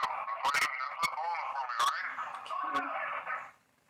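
Voices over a jail telephone line, thin and band-limited and not made out as words, with several sharp clicks on the line.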